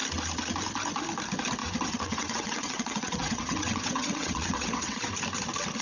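Wire balloon whisk beating egg yolks and sugar in a bowl: a fast, steady clatter of the wires against the bowl.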